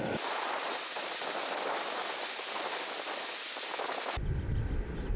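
Hissing and fine crackling from a propane gas burner heating a sealed food can. About four seconds in, the sound cuts abruptly to a low rumble.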